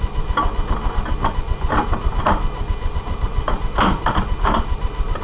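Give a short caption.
Scattered plastic clicks and taps from an opened DVD drive's casing and frame being handled and fitted back together, over a steady low rumble.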